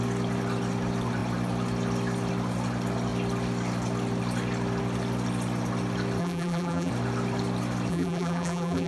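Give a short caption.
Reef aquarium running: a steady trickle and pour of circulating water, with a steady low hum underneath.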